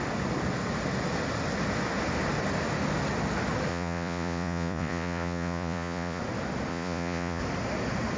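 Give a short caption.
Steady rush of a fast ferry's churning wash and engines as it manoeuvres stern-in to the quay, with wind on the microphone.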